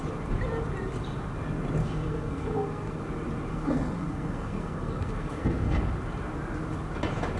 Soundscapes > Urban
An early morning recording in Lichfield city centre using my new Roland CS-10EM's Binaural Mics.
ambience, city-centre, field-recording, lichfield, morning, public, quiet